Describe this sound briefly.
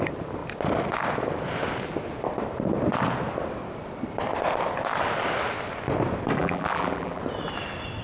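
Fireworks going off all around in many sharp bangs and crackles at irregular intervals.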